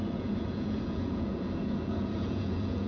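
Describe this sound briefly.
BNSF intermodal freight train rolling steadily past: a continuous rumble of wheels on rail under a low drone.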